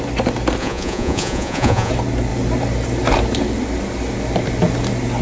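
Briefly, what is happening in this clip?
Hands handling a cardboard toy box and a sticker sheet: rustling, scraping and small taps.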